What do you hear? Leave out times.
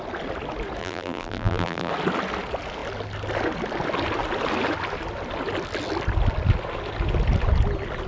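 River current rushing and splashing around a wader's legs.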